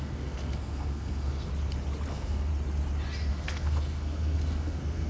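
Water sloshing as a horse wades chest-deep through floodwater, over a steady low rumble.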